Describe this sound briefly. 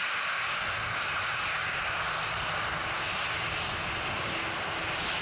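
ATR turboprop airliner taking off: its two turboprop engines and propellers running at takeoff power, a loud steady noise.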